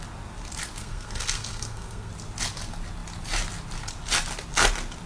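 Foil wrapper of a trading card pack being torn open and crinkled by hand: several faint, short crackles and rips.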